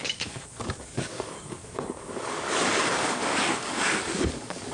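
Packaging being handled: plastic wrap crinkling and a cardboard box rustling, with scattered sharp clicks and crackles. A louder stretch of rustling comes about halfway through.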